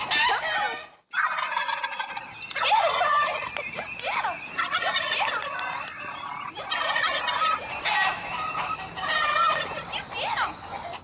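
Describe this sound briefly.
Turkeys gobbling: many rapid, warbling gobbles overlapping.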